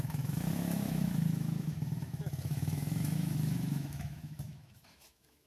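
The engine of a homemade open-frame buggy running loud and close, with rapid firing pulses, then fading away over the last second or so.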